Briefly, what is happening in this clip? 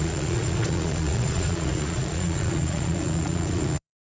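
Steady outdoor background noise, a hiss over a low rumble.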